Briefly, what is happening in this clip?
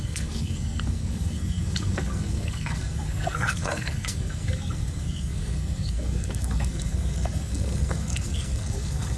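Water sloshing and dripping around a person wading chest-deep and lifting a gill net.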